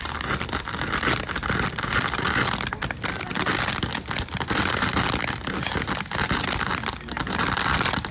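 Firework fountain burning in the front funnel of a Titanic model ship, spewing sparks: a continuous hiss thick with sharp crackles, swelling and easing.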